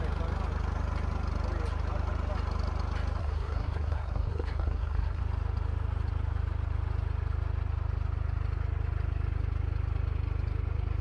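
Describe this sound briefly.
Small motor vehicle's engine running steadily with a low drone.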